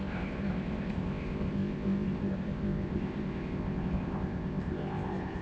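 Docklands Light Railway train running, heard from inside the carriage: a steady rumble and rolling noise with a constant low hum. Near the end a faint rising whine comes in.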